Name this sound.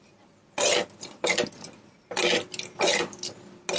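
spoon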